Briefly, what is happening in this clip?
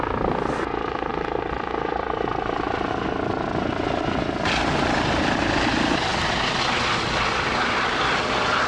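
Police helicopter flying overhead, its rotor and turbine heard as a steady hum.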